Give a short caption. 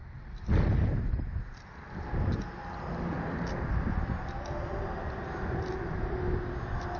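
Air rushing over a ride-mounted camera's microphone as a reverse-bungee slingshot ride capsule bounces and swings.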